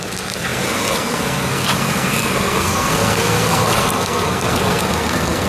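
A car's engine running low as it drives slowly on an unpaved road, with tyre noise from the loose surface; it grows a little louder over the first few seconds.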